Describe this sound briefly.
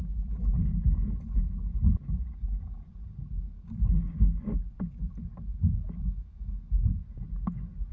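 Wind buffeting the microphone as a low, uneven rumble, with water splashing and lapping against the hulls of a sailing kayak underway.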